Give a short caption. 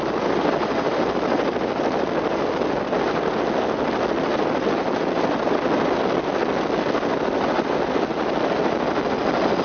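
Steady engine and rotor noise of a helicopter in flight, picked up by the camera on board.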